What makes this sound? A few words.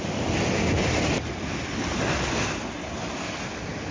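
ocean waves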